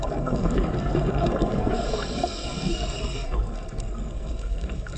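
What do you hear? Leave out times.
Scuba diver breathing through a regulator underwater.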